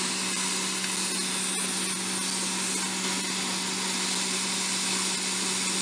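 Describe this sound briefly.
Quick 861DW hot air rework station blowing a steady hiss of hot air with a low hum underneath, set to 120 °C and airflow 80.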